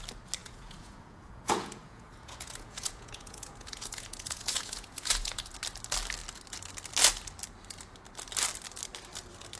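A cardboard trading-card box being opened, then a foil card pack crinkled and torn open by hand. It is a run of irregular sharp crackles and rips, the loudest about one and a half seconds in and again about six and a half seconds in.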